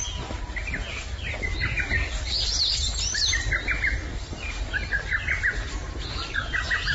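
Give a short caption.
Several small birds chirping and calling.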